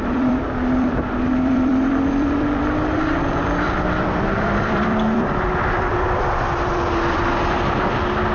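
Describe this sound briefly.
Nanrobot LS7+ electric scooter's motors whining while riding.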